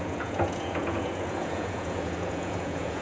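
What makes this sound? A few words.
boiling pot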